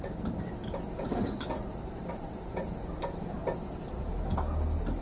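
Small metallic clicks and scrapes at uneven intervals from an 8 mm hand tap being turned with an adjustable wrench, cutting new thread into a stud hole in a Honda TMX 155 crankcase. A low steady hum comes in about four seconds in.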